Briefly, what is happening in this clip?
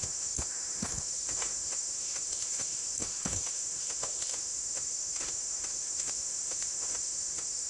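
Computer keyboard typing: irregular short key clicks, singly and in quick clusters, over a steady high hiss.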